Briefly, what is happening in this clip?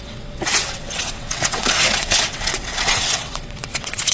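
Crinkling and rustling of shredded paper filler and sweet wrappers as hands rummage through a gift box and handle a plastic-wrapped chocolate bar.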